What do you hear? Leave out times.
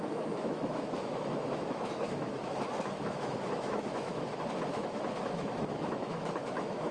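Wheels of narrow-gauge passenger carriages running over the track, heard from the open end platform of the train: a loud, steady running noise.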